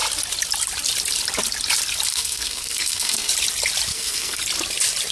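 Hands groping through wet mud and shallow muddy water: irregular small squelches, drips and splashes.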